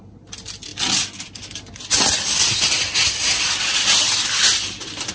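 Sheet of aluminium foil being pulled off the roll and torn off, crinkling loudly for about three seconds from one and a half seconds in.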